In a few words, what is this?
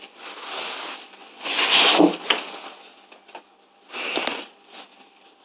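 handling noise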